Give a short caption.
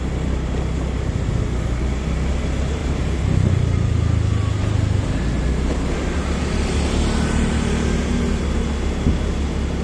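Motorcycle riding through town traffic: a steady low engine and road rumble.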